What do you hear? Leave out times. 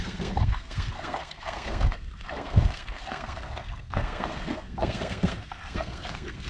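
Water sloshing and splashing, with irregular dull knocks.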